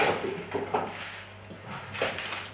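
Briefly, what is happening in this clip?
Light scattered knocks, clicks and rustles of things being handled, over a faint steady low hum.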